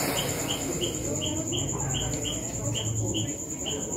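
Regular high chirping, about three chirps a second, over a constant high-pitched whine, typical of an insect.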